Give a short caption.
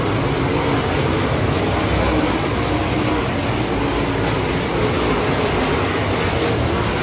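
A pack of dirt-track race cars running laps together, their engines blending into one loud, steady drone from the stands.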